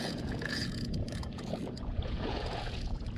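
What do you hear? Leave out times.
Water splashing beside a small skiff as a hooked little lemon shark thrashes at the surface.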